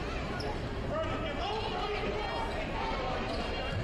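Basketball game sound in a gymnasium: a ball dribbling on the hardwood floor, with players and spectators shouting over the crowd noise from about a second in.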